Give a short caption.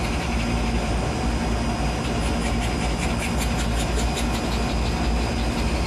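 Steady low room hum.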